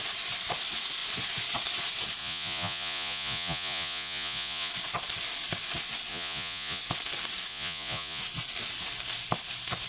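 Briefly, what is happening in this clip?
Food sizzling in a hot frying pan while it is stirred, with frequent clicks and scrapes of the utensil against the pan.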